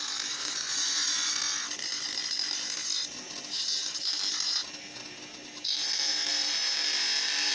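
Bench grinder running with its wheel grinding the white plastic housing of a washing machine timer: a steady motor hum under a loud, hissing grind. The grinding noise falls away twice around the middle, then comes back strongly.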